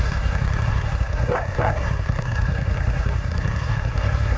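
BMW F900's parallel-twin engine running steadily as the bike rolls slowly. About one and a half seconds in, a dog barks twice.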